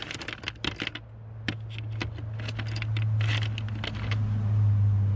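Loose steel screwdriver bits clinking and rattling against each other in a plastic bit case as a hand rummages through them: a dense flurry at first, then scattered clinks. A low steady hum grows louder underneath from about one and a half seconds in.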